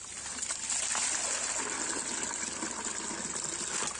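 Sand-filter backwash water gushing out of a corrugated waste hose and splashing onto paving slabs, a steady rush that grows louder about a second in. The filter is being flushed clean, and the water is still running until it comes out clear.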